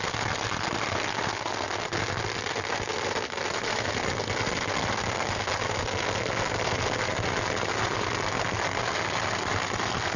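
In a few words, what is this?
firecrackers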